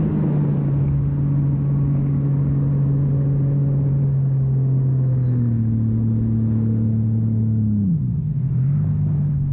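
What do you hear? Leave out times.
Sea-Doo RXP-X 300 jet ski's supercharged Rotax 1630 engine running under throttle over a steady rushing noise, with a high whine.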